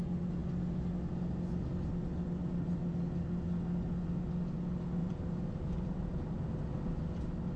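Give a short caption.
Road and engine noise inside a moving vehicle's cabin at highway speed: a steady low drone with a faint hum.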